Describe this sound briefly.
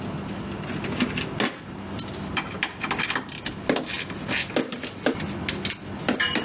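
Hand ratchet with a 10 mm socket undoing the heat shield nuts under a car: irregular sharp clicks and metallic clinks and knocks.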